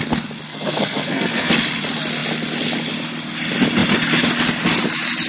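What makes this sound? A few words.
aircraft engine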